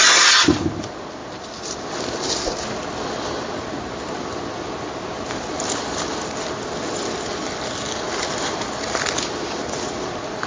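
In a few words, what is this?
hand plane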